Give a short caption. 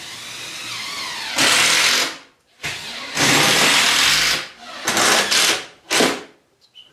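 Cordless drill-driver driving screws into a wall cabinet.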